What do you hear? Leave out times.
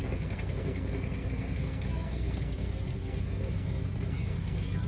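Engines of show cars in a slow cruise procession rumbling past, low and steady.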